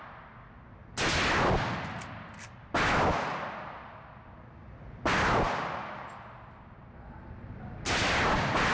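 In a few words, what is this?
rifle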